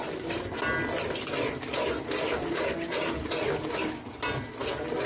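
A spoon stirring and scraping thick frying masala around a cooking pot, with a sharp clink against the pot about half a second in and another near the end. The masala is being fried down (bhunai) with gram-flour powder mixed in.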